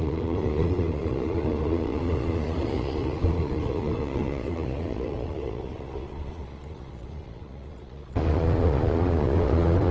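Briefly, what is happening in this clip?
Railway passenger coaches rolling past, the running noise fading as the train draws away. After a cut, a steady low rumble.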